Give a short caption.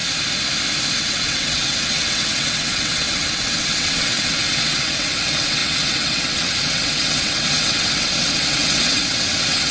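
Radio-controlled scale Alouette II helicopter running on the ground with its rotors turning, a steady whine with high tones.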